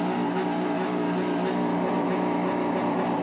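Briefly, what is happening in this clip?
Steady, loud mechanical drone from a running machine, holding several fixed pitches without rising or falling.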